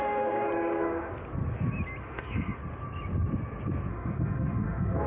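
Diesel locomotive air horn sounding as a train approaches the grade crossing: a chord of several steady notes held for about a second and a half at the start, then another blast starting near the end. Between the blasts a low rumble builds.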